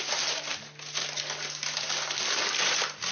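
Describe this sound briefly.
Gift wrapping paper being torn and crumpled as a wrapped present is opened.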